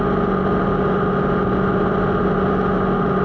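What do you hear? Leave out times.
Motorcycle engine running steadily at an unchanging pitch.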